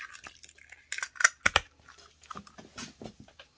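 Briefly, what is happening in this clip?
Eggs being knocked and cracked against the rim of a mixing bowl.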